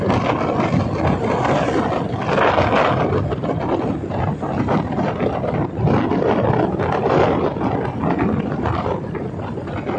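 Wind rushing over the microphone of a moving motorcycle, mixed with the bike's running and road noise; the rush swells and dips unevenly.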